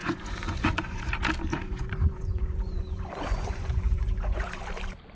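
Shallow seawater sloshing and splashing as someone wades across a rocky tidal flat, with scattered clicks and knocks and a low rumble. It turns quieter near the end.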